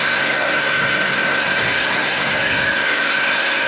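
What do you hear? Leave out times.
Andis Endurance detachable-blade dog clipper fitted with a #40 blade, running with a steady electric buzz as it clips a dog's coat.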